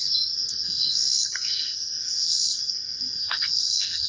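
Insects chirring in a steady high-pitched chorus that swells and eases in regular waves, with one faint click about three and a half seconds in.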